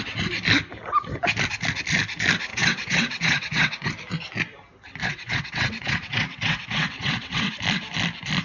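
Pugs panting with mouths open, fast and rhythmic at about five breaths a second, with a short break about four and a half seconds in.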